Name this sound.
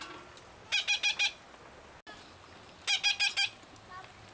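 cleaver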